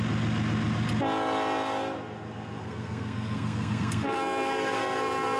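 Diesel locomotive engine running with a low rhythmic rumble. Then the locomotive's air horn sounds: one blast about a second in that fades away, then a second, steady blast starting about four seconds in and held to the end.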